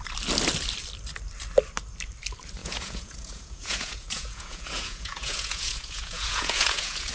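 Footsteps and rustling in dry leaf litter, with scattered light knocks and scrapes. There is a short squeak about two seconds in and a sharp click near the end.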